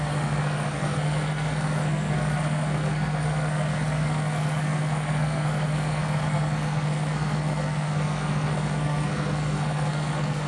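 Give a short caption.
A heavy farm tractor engine drones at a steady high speed under load, pulling a bogged slurry tanker.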